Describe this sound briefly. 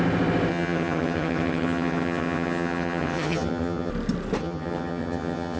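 Vehicle engine running steadily, heard from inside the cab.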